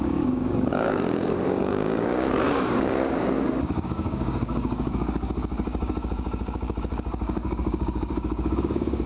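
Suzuki DR-Z400SM single-cylinder motorcycle engine, heard from the rider's seat. Its revs fall and rise while riding, then about three and a half seconds in it switches abruptly to a steady idle.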